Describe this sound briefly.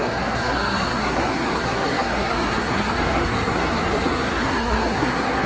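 Mitsubishi Lancer's 4G13 inline-four petrol engine idling steadily, just after an oil change and refill.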